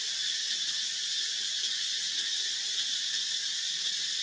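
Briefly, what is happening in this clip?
A steady, high-pitched insect chorus, like cicadas, droning without a break.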